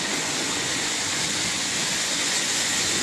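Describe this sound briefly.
Märklin model trains running on metal track: a steady whir from the locomotives' electric motors and wheels on the rails, with a constant high hiss.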